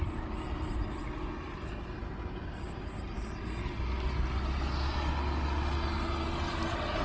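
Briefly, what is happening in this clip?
Radio-controlled speedboat's motor running at speed as the boat circles, with the hull hissing through the water.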